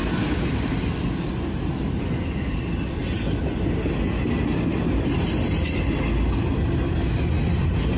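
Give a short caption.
Intermodal freight train's double-stack container cars and trailer cars rolling past close by.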